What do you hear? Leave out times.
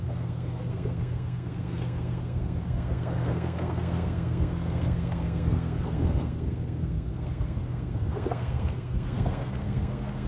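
Lakeshore ambience: small waves lapping and wind, over a low, steady hum from a distant engine.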